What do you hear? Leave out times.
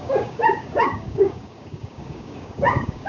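A dog barking repeatedly in bouts of several quick barks, with a short pause between bouts.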